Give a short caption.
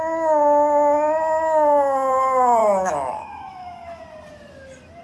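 Toy poodle howling.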